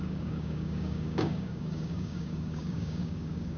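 A steady low engine hum, with one short sharp click about a second in.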